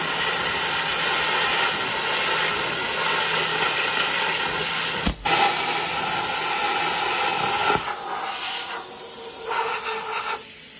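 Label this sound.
welder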